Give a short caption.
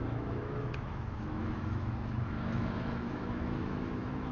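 An engine running with a low, steady hum that shifts slightly in pitch.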